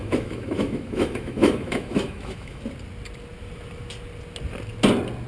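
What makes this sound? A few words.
screwdriver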